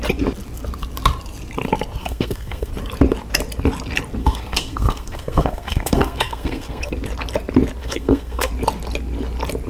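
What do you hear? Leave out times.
Close-miked mouth sounds of biting and chewing a soft food, with frequent wet smacks and clicks.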